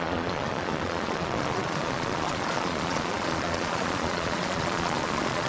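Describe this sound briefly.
Mountain stream rushing steadily over rocks.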